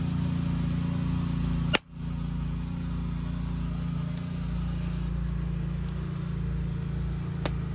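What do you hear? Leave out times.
A steady low mechanical hum, like an idling engine, runs under a twig fire burning around a tin, with a few sharp crackling pops from the burning wood.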